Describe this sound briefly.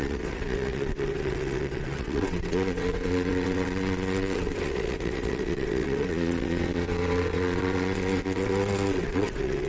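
Braaap Moto4 motorcycle engine running under way.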